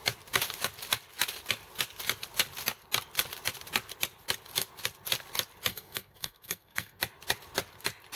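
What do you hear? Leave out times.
Becker fixed-blade knife swung hatchet-style on its wrist lanyard, chopping into a dead wooden stick.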